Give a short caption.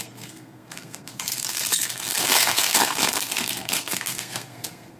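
Foil trading-card pack wrappers being torn open and crinkled by hand, in three spells of rustling with short pauses between.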